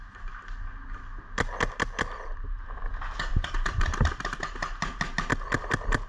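Paintball marker firing rapid strings of shots, about six or seven pops a second, starting about one and a half seconds in, with a short lull near the middle.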